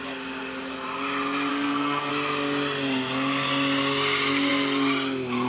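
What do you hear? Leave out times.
Drift car sliding through a corner, its engine held at high revs while the rear tyres squeal.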